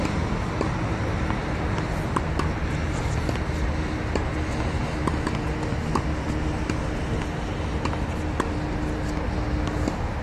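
Tennis balls being struck by rackets and bouncing on a hard court: a dozen or so short, sharp pops at irregular intervals over steady low background noise.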